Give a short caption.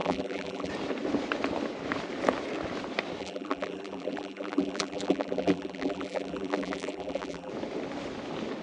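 Mountain bike rolling along a dirt singletrack: a steady crunch of the tyres on dirt and small stones, with frequent small clicks and knocks as the bike rattles over the ground.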